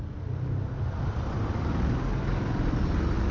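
Street traffic noise: car engines running in slow, congested city traffic, a steady rumble that swells slightly midway and cuts off abruptly near the end.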